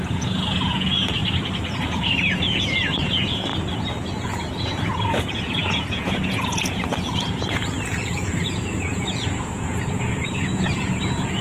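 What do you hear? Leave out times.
Several wild birds chirping and calling.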